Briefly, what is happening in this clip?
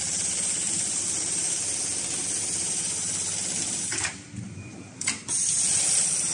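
HighTex MLK500-2516 heavy-duty CNC sewing machine running steadily, stitching ratchet-strap webbing, with a constant high hiss over the machine noise.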